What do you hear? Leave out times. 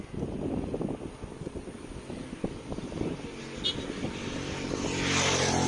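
Wind buffeting the microphone of a bicycle being ridden along a road, a rough, fluttering rumble.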